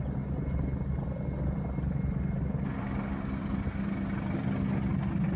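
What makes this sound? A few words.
helicopter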